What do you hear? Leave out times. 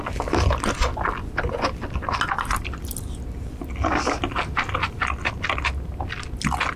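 Close-miked mouth sounds of eating marinated raw crab and rice: wet chewing and smacking with many short sharp clicks.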